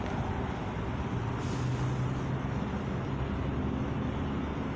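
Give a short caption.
Street traffic: the steady engine and road noise of vehicles passing and idling.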